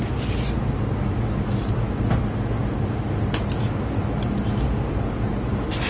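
Kitchen background: a steady low hum of equipment with scattered light clicks and scrapes of utensils, a few clustered near the end.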